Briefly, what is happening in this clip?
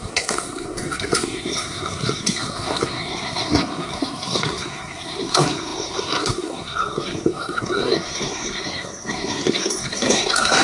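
Electric 1/10-scale RC crawler and basher trucks driving over stones, gravel and dry twigs.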